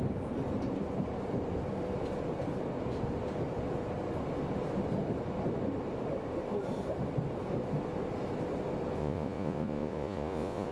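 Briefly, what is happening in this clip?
Electric commuter train running on the Kintetsu Minami-Osaka Line, heard from inside the car.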